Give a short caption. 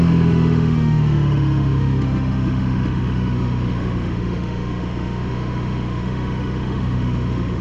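KTM 1290 Super Duke R's V-twin engine coming off the throttle.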